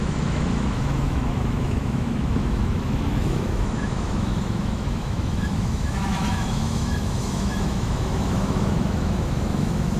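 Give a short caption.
Motorcycle ride in slow, dense city traffic: the engines of the rider's bike and the surrounding motorcycles and trucks make a steady low rumble.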